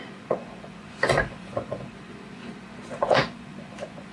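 A few faint clicks and taps as a small metal locomotive chassis is handled and set between the poles of a magnet remagnetiser, the loudest about three seconds in, against near silence.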